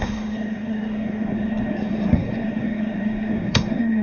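Apple Macintosh SE running with a steady hum. A single sharp click near the end is its rear rocker power switch being flipped off after the 'safe to switch off' shutdown screen.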